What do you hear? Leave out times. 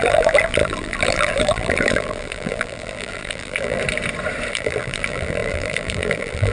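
Muffled underwater sound heard through a GoPro's waterproof housing.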